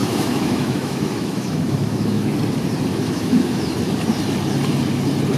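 Distant, steady low rumble of a Boeing 787-9 airliner's jet engines on approach with its landing gear down.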